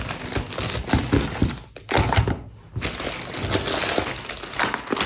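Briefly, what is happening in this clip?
Plastic zip bags of board-game pieces crinkling as they are handled and packed into a cardboard box insert, with a few dull thunks as pieces are set down.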